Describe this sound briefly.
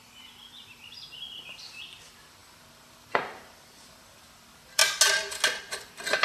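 Steel plates and friction discs of a six-disc tractor-pulling wet clutch clinking as they are stacked onto the clutch hub by hand.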